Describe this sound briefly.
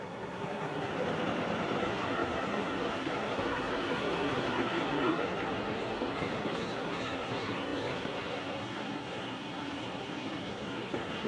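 DB Class 185 electric locomotive and its mixed freight train passing close by.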